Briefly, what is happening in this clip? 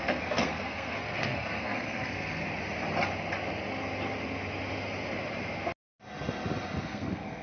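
Excavator diesel engine running steadily under load with hydraulic whine, and scattered knocks as the bucket works and soil drops into a dump truck's bed.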